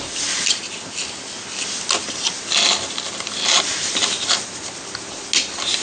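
Plastic Transformers action figure being handled and turned over by hand on a table: soft rubbing and scraping with a few light clicks, and one sharper click late on.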